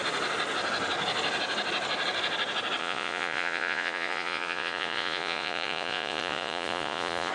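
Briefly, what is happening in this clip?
An O gauge model train rolls past.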